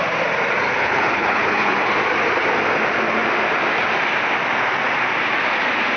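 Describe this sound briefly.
Volvo heavy tow truck's diesel engine pulling a towed articulated New Flyer D60LF bus.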